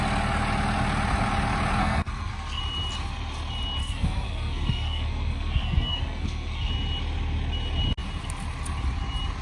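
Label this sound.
back-up alarm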